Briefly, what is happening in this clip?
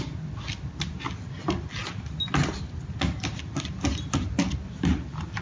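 A puppy's claws clicking and tapping irregularly on a hardwood floor as it scampers and pounces, with light jingling from its collar.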